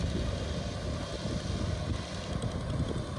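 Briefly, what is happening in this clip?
Kubota M6040SU tractor's diesel engine running under load as it pulls a rotary tiller through wet rice-field soil.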